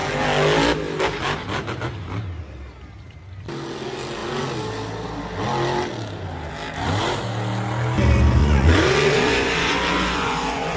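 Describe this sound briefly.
Monster truck engines, supercharged V8s, revving hard and falling back again and again, with the pitch climbing and dropping.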